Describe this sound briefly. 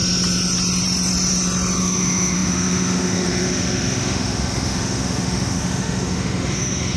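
Small engine of a concrete poker vibrator running steadily, with a constant high-pitched whine over its hum.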